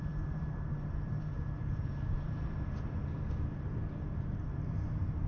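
Steady low rumble of street background noise, like distant traffic, with a faint steady high tone that fades out about four and a half seconds in.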